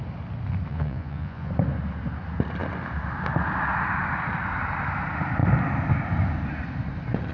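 Aerial firework shells bursting: separate sharp bangs a second or two apart, about seven in all. A car passes in the middle, its tyre noise swelling and then fading.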